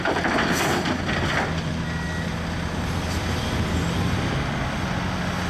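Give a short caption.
Heavy diesel engines of an excavator and dump trucks running steadily at work.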